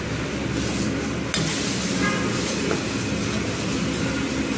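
Steady low background rumble, with one sharp click about one and a half seconds in from a spoon knocking against a metal mixing bowl as flour-coated chicken pieces are stirred.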